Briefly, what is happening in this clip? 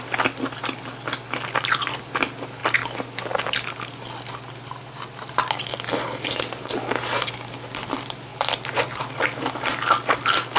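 Close-miked biting, crunching and chewing of sauced fried chicken.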